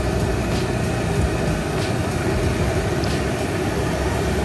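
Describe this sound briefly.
Batagor dumplings deep-frying in a wok of hot oil, sizzling steadily.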